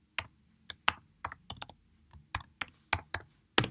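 Typing on a computer keyboard: about fifteen separate keystrokes at an uneven pace.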